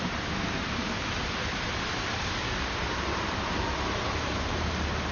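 Steady rushing hiss of traffic and airport ambience on wet pavement, with a low hum underneath that drops away near the end.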